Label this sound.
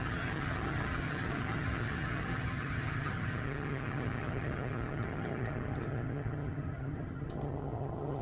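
hum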